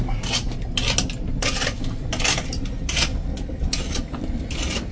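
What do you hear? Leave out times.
Wood fire crackling, with irregular sharp snaps and pops over a steady low rumble.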